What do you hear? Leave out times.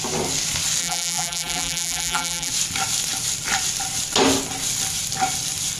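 Chopped onion, capsicum and spring onion sizzling in oil in a non-stick pan as they are stirred and tossed, a steady frying hiss under scrapes and clatters against the pan.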